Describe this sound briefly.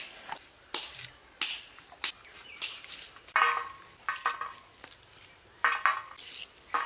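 Vegetables being cut and handled by hand.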